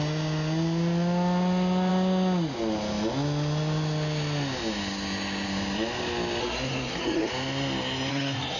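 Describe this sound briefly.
Radio-controlled model helicopter running and flying, a steady buzzing drone whose pitch dips briefly and comes back again and again.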